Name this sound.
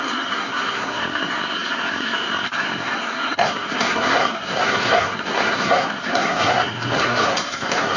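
machine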